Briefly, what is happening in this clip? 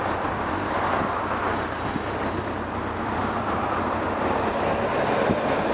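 Motorcycle engine running as the bike pulls away and gathers speed.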